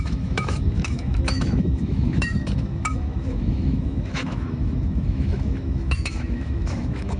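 Swords and a frying pan used as a buckler clashing in sparring: a quick irregular series of about a dozen sharp metallic clanks, some ringing briefly.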